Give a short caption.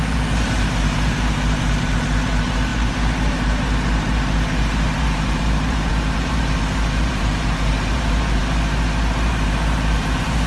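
Massey Ferguson 385 tractor's diesel engine running steadily under load, powering a wheat thresher through its PTO.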